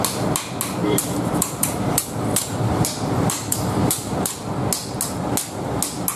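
Hand hammer striking a red-hot billhook (kodavali) blade on a steel anvil in a steady run of sharp, ringing blows, about three a second.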